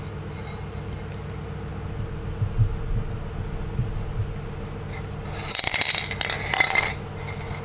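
Aluminium foil and plastic wrap around an empty paint can crinkling as the can is handled, loudest in a dense crackle of about a second and a half near the end, with softer rustles earlier. A steady low hum runs underneath throughout.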